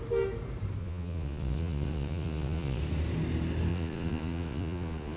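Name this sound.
bus horn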